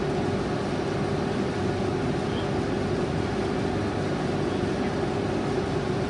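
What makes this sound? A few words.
vertical lathe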